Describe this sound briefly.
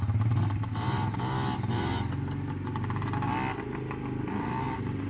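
Small dirt bike engine running and revving up and down as the bike rides around, its pitch rising and falling repeatedly.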